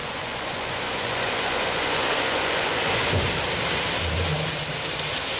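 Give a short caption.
Number 8 gravel pouring out of a raised dump truck bed onto a pile: a steady rushing hiss.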